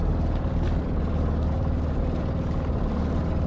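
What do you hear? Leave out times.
Small boat's engine running steadily as the boat moves over shallow water, a constant low drone with water rushing beneath it.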